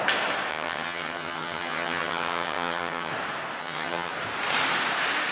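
Ice hockey play: a steady hiss of skates scraping the ice, with a few sharp clacks of sticks and puck.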